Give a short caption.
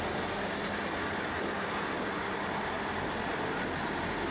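A Class 159 diesel multiple unit running slowly in along the platform close by, with a steady rumble of its underfloor diesel engines and wheels on the rails, and a thin high squeal as it slows.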